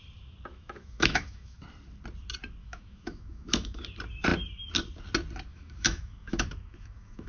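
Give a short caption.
Loaded shotgun shells being set one at a time into a shell holder, bases alternating: a long run of irregular sharp clicks and knocks, with a few brief scrapes between them.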